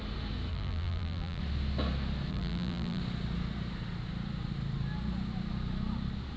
北鎮廟, Jincheng Township - In the square
In the square in front of the temple, Traffic Sound